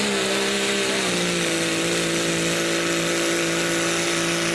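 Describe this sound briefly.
Dodge Ram diesel pickup engine in the 2.6 (turbo-limited) diesel class under full load pulling a weight-transfer sled.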